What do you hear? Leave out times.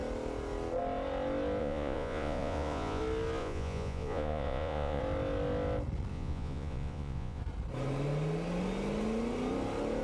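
BMW E92 M3's 4.0-litre V8, fitted with an Eventuri carbon intake and a Dinan catless exhaust, accelerating through the gears. The engine note climbs in pitch, drops at each upshift and climbs again, over and over.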